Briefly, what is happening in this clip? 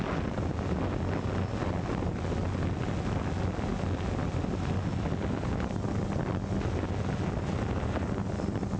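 DJI quadcopter's motors and propellers buzzing steadily in flight, heard through its own onboard camera, with a low hum under wind noise on the microphone.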